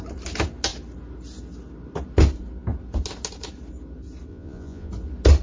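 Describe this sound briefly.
Chef's knife chopping garlic cloves on a plastic cutting board.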